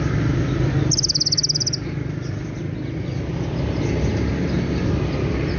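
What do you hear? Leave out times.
Caged male Van Hasselt's sunbird (kolibri ninja) singing its sharp, high 'tembakan cililin' phrases.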